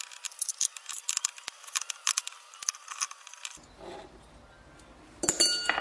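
Small metal clinks and ticks of an Allen wrench and cover-plate screws working against a FiTech throttle body as the screws are backed out. A quick run of light clicks fills the first four seconds, and a louder metallic clink with a brief ring comes near the end.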